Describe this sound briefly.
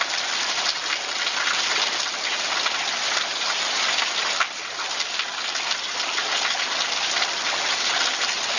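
Steady rain falling: a dense, even patter of many drops.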